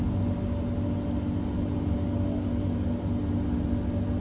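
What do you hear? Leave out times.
Metro train running, heard from inside the car: a steady rumble with a constant hum.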